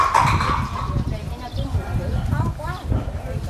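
Background voices of people talking outdoors, over irregular low thumps and rumble.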